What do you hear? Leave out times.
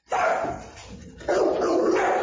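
Dogs barking in a kennel.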